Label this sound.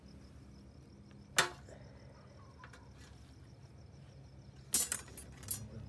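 insect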